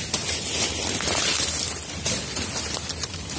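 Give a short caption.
Dry bamboo leaves and brush rustling and crunching as someone pushes through a bamboo thicket on foot, with scattered sharp snaps of twigs and stems.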